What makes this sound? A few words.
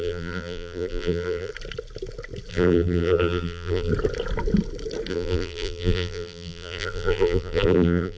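water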